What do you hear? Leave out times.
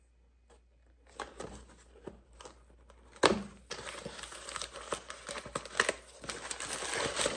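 Plastic mailer bag and packaging being handled and crinkled during unboxing.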